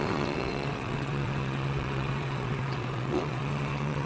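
Small motorcycle engine running at a steady cruising speed, a constant low hum with wind and road noise over it.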